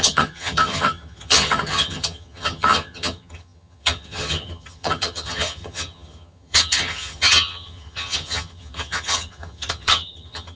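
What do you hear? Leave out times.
Notched steel strip being flexed and handled.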